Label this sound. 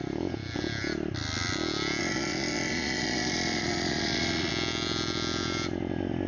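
motorcycle engine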